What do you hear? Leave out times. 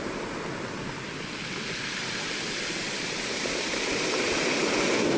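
Ocean surf: waves wash in and recede.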